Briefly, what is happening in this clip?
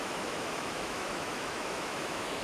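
Steady, even rush of the Youghiogheny River's flowing water.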